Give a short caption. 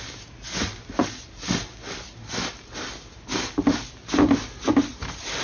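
Hands squeezing, kneading and pulling apart fluffy slime: a dense run of sticky crackles, squelches and small air pops.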